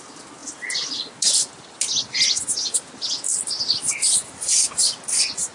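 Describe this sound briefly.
Copper magnet wire being hand-fed and pressed into the slots of an electric motor stator during rewinding: a run of light, irregular scratches, ticks and small squeaks.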